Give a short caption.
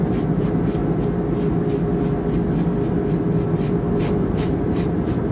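Paintbrush bristles stroking and dabbing across wet watercolor paper: a run of small scratchy ticks over a steady low hum.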